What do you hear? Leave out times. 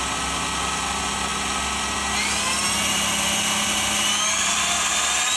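Walkera Lama 400 coaxial electric RC helicopter spooling up.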